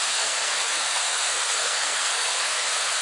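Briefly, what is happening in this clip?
Shallow stream of water running over rock.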